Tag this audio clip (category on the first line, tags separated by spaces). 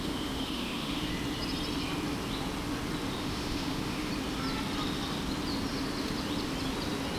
Soundscapes > Nature
data-to-sound alice-holt-forest phenological-recording weather-data field-recording raspberry-pi nature